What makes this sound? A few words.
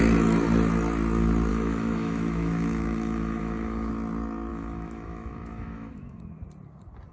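motor vehicle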